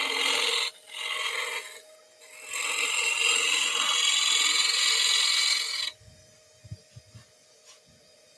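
Gouge cutting the outside of a small wooden bowl spinning on a lathe, shavings coming off in a hiss: two short cuts, then a longer one of about three seconds. About six seconds in the cutting stops, leaving the lathe's faint steady hum and a few light knocks.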